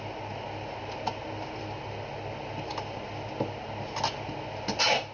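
Packing tape pulled off its roll in one short, loud rip about five seconds in, while a cardboard box is being sealed. Before it come a few light taps and rustles of hands smoothing the tape on the box, over a steady low hum.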